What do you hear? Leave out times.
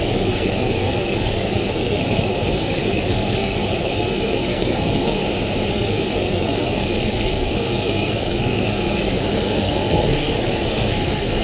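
Steady rush of air streaming past the cockpit canopy of an LS6 glider in flight.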